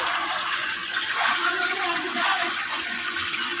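Steady stream of water pouring from a plastic pipe into a shallow concrete tank, with light splashing as hands move through the water.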